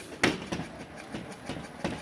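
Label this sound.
rotary subwoofer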